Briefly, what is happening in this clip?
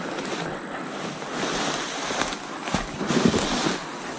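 Wind blowing in gusts, a rushing noise that swells and fades, partly buffeting the microphone.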